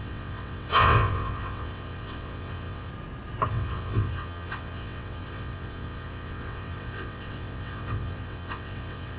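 Tennis ball struck hard by a racket close by, one loud sharp crack about a second in with a short ring, followed by a few much fainter knocks of shots and bounces further down the court.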